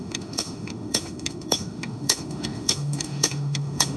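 Hammer blows on a drift held against a tapered roller bearing, driving it into a truck axle hub: eight sharp, evenly spaced strikes, about two a second.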